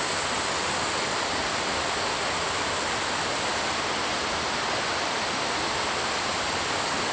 投68鄉道, 埔里鎮桃米里 - Sound of streams and insects
Stream, Sound of insects, Traffic Sound
Zoom H2n MS+XY